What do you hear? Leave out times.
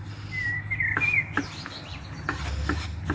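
Kitchen knife chopping a peeled cucumber on a wooden cutting board, a run of irregular cuts knocking through onto the board.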